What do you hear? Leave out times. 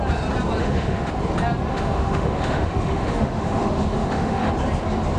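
Inside a moving passenger train carriage: the steady rumble of the wheels on the rails, with scattered clicks from the track.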